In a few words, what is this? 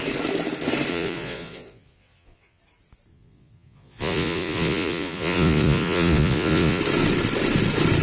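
sewing machine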